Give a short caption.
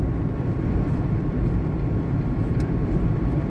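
Steady road and engine noise of a car driving on a motorway, heard from inside the cabin, with a faint steady high tone running through it.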